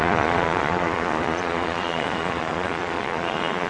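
Airbus A330 jet engines at takeoff thrust during the takeoff roll: a steady, fairly loud roar that eases slightly after the first second. A faint high whine comes and goes in the second half.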